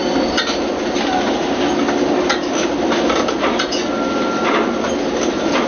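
Container crane machinery heard from inside the operator's cab: a steady hum with scattered metallic clicks and clanks, and a short higher whine about three and a half seconds in.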